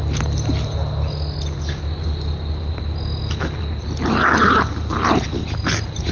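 Two miniature schnauzer puppies play-fighting, giving short dog vocal sounds, the loudest about four and a half seconds in, over a steady low hum.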